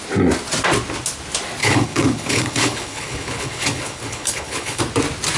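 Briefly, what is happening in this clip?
Rope being pulled, rubbed and knotted against a wooden frame: irregular rubbing and rustling with scattered soft knocks.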